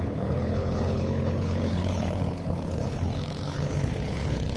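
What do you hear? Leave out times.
Several 390cc single-cylinder four-stroke dirt kart engines running at high revs as the karts race round the oval.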